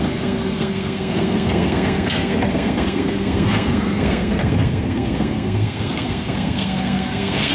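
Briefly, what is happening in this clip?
Mercedes Econic refuse lorry with a Geesink rear-end compactor running, a steady low mechanical hum from the engine and hydraulics.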